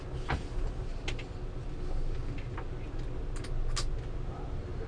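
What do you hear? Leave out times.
Handling knocks and clicks from a motorhome's wooden bathroom door and fabric isolating blind.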